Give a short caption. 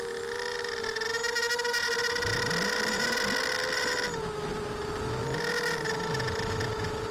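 ImmersionRC Vortex FPV racing quadcopter's electric motors and propellers whining at cruise, heard through its onboard camera, with a shifting low rumble beneath.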